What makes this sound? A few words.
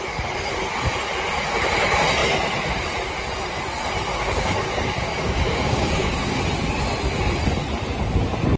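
freight train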